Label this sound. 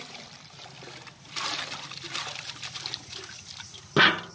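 water splashing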